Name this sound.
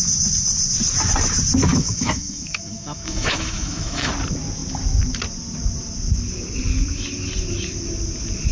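insects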